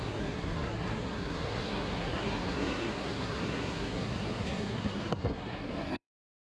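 Surf washing on the beach with wind on the microphone, a steady even rush. There is a short click about five seconds in, and near the end the sound cuts off to dead silence.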